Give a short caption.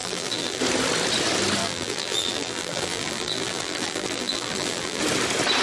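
A steady, even outdoor hiss, typical of running water.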